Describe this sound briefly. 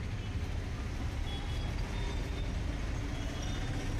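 Street traffic noise: a steady low rumble of road vehicles, with a few faint short high tones.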